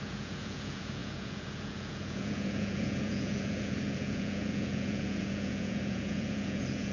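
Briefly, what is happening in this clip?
New Holland TC5.90 combine harvester running steadily while harvesting barley: a continuous engine and threshing drone.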